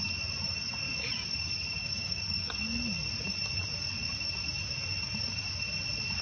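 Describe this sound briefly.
Steady high-pitched insect drone, two unbroken shrill tones, over a low outdoor rumble.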